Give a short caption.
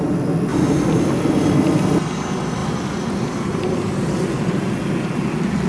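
Electric motor and propeller of an RC P-51 Mustang model plane droning steadily in flight.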